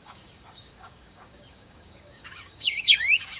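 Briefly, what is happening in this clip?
Sparrows chirping: short, sharp chirps that sweep downward in pitch, singly or in quick clusters.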